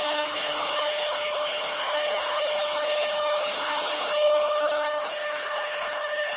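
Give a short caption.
CNC router spindle whining at a steady high pitch as it cuts grooves into a wood board, with a dense hiss of cutting.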